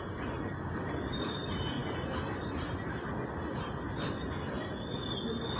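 A long goods train of open-top steel wagons rolling past on the neighbouring track: a steady rumble of wheels on rail, with thin high wheel squeals coming and going.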